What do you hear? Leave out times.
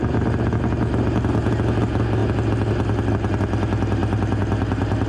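Pulling garden tractor's engine idling steadily.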